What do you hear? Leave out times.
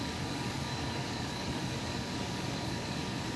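Interior noise of a Hudson-Bergen Light Rail car running at speed: a steady low rumble of wheels on rails and running gear, with thin steady whines above it.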